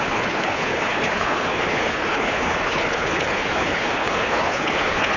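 A steady, even hiss with a few faint high ticks.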